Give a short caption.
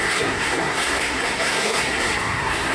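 Several 1/8-scale nitro on-road RC cars, a Serpent 748 WC among them, racing round a track.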